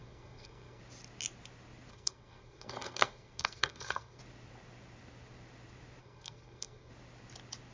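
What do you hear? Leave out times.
Hands handling a fabric flower and small craft tools.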